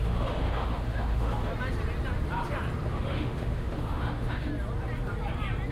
英才觀光夜市, Miaoli City - Walking in the night market
Walking in the night market